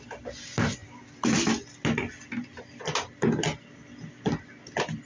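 Kitchen containers and utensils being handled and set down on a wooden countertop: a series of irregular short knocks and clatter, the loudest a cluster about a second in.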